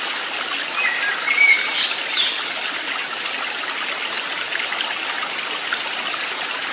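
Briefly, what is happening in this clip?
Egg-coated potato and corned-beef patties deep-frying in oil in a wok: a steady sizzle. Short bird chirps come now and then.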